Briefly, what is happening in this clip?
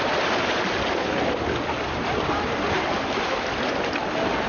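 Ocean surf washing over black lava rocks, a steady rush of water.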